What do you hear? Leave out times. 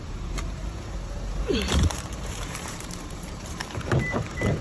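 SUV door being opened by its handle.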